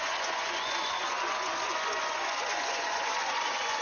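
Studio audience applauding and cheering, with many voices hooting over steady clapping.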